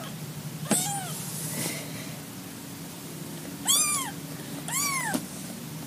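One-week-old kitten mewing: four short, high mews, each rising then falling in pitch. One comes right at the start, one about a second in, and two more about four and five seconds in.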